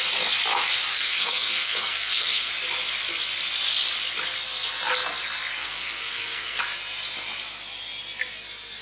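Potato sticks sizzling in hot oil during their first fry, the sizzle slowly dying away as they are lifted out with a wire strainer. A few light clicks of chopsticks against the strainer and bowl.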